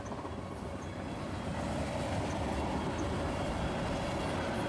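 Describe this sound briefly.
Freight locomotive's multi-note air horn sounding several long blasts for the grade crossing, its pitch dropping as the locomotive passes.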